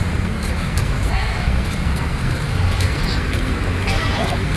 JinZhou Park, Taipei City - in the Park
Sitting in the park, Environmental sounds, Parents and kids, Binaural recordings, Zoom H4n+ Soundman OKM II
Taipei City, Taiwan, 8 February 2014